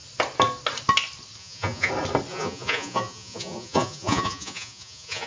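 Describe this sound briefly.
Chicken meatballs frying in hot oil in a nonstick wok, sizzling, while a slotted spatula scrapes and taps against the pan again and again as the cooked meatballs are scooped out.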